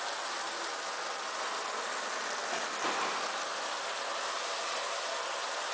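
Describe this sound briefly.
A 30-nozzle rotary bottle and cup washing machine running: water spray hissing steadily over the cups as the table turns, with a mechanical rattle from the machine.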